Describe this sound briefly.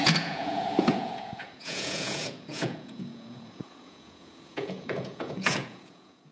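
Cordless drill-driver driving screws into laminated chipboard.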